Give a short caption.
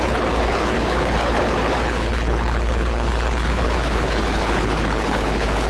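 Paramotor engine and propeller running steadily in flight, a constant loud drone with a deep hum underneath.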